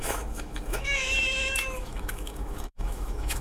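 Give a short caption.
Close-miked eating sounds of french fries and fried chicken: scattered crisp bites and chewing clicks over a low steady hum.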